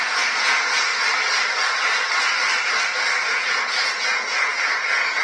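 Noisy crowd commotion of many voices at once, heard through a television's speaker.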